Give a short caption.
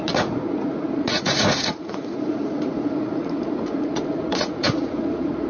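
Stick (arc) welding on a steel chain swivel.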